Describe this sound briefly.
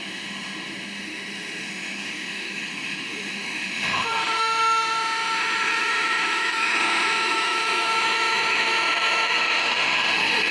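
HO-scale WDM2 model locomotive's Digitrax sound decoder running its WDM2 diesel engine sound over the hiss of the model rolling on the track.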